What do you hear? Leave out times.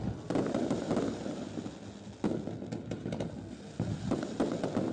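Fireworks display: rapid volleys of bangs and crackles from aerial shells and rising comets, densest through the first two-thirds.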